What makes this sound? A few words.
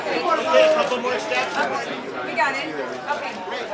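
crowd chatter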